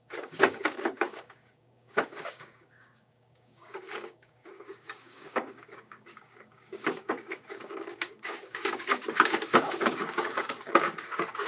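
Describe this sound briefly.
Gloved hands handling a cardboard figure box: scattered taps, scrapes and rubs.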